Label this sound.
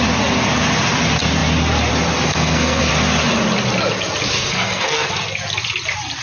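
vehicle engine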